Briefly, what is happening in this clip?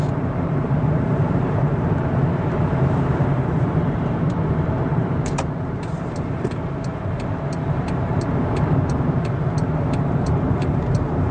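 Steady low rumble of a car driving at road speed, heard from inside the cabin: engine and tyre road noise.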